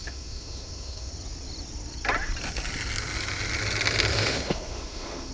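A spinning rod being cast. A sharp swish comes about one and a half seconds in, then line hisses off the spinning reel's spool for about two seconds and cuts off with a light knock. Insects chirr steadily throughout.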